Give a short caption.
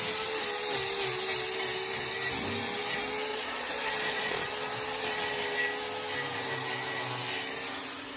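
Hand-held angle grinder with a hoof-trimming disc grinding a cow's claw horn, a steady high whine that wavers slightly as the disc is pressed to the hoof.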